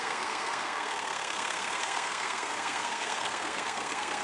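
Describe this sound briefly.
Two Eicher tractors, a 242 and a 45 hp 485, running hard under load as they pull against each other on a tow rope. Their diesel engines make a loud, steady, unbroken noise.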